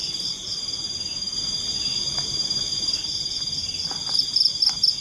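Night-time forest insect chorus: a steady, high, shrill trill, with a pulsing chirp of about five beats a second joining near the end. A few faint clicks come through underneath.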